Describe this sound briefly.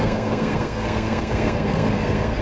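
Yamaha Sniper 150 motorcycle's single-cylinder engine running at a steady pitch while riding, under a steady rush of noise.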